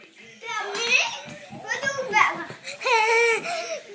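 Toddlers' high voices yelling and squealing in play, without words: a few short calls, then one longer, held cry near the end.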